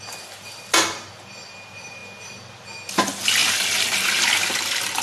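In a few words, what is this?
pouring water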